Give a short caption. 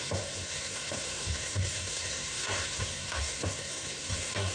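Sliced onions sizzling in hot oil in a stainless steel pot, with a spatula scraping and knocking against the pot's bottom and sides as they are stirred.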